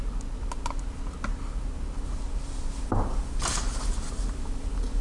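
A few short clicks from a computer mouse as the recalculation is started, the sharpest a little after three seconds in, over a steady low electrical hum.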